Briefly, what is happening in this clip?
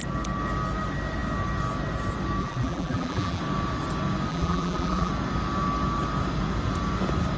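Stadler-built Class 755 bi-mode train running at a platform.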